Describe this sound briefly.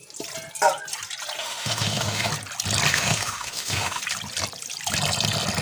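Small fish being rinsed by hand in a basin of water in a steel sink, with splashing and bowl handling.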